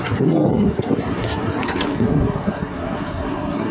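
Wind buffeting the microphone outdoors, a low rumbling noise with a stronger gust about half a second in and a few faint ticks.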